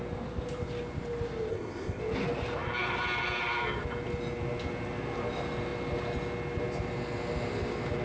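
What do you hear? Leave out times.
Electric potter's wheel motor running with a steady hum that sags briefly in pitch now and then as hands press into a heavy pot of clay.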